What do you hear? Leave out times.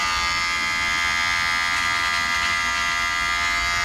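Electric hair trimmer buzzing faintly and steadily as it edges a hairline.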